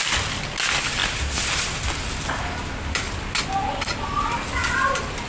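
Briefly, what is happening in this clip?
Machete chopping a branch off a bamboo clump: sharp cracking blows at irregular intervals, about seven in all.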